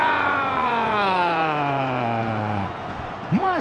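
A Brazilian football commentator's single long drawn-out call on a shot at goal, sliding steadily down in pitch and ending about three seconds in, over faint stadium crowd noise.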